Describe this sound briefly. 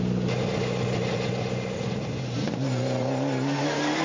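Rally cars, among them Ford Escort RS Cosworths with their turbocharged four-cylinder engines, racing past on a tarmac stage.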